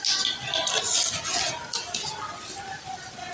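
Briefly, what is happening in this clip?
A few faint, scattered clicks and light taps of small objects being handled in an otherwise quiet room.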